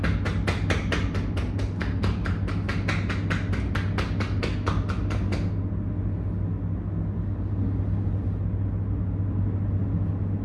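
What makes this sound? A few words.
massage tapping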